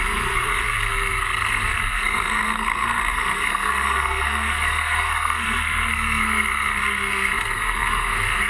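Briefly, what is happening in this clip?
BMW R 1200 GS boxer-twin engine running under way, its pitch repeatedly rising under throttle and dropping back, over a steady rush of wind and road noise.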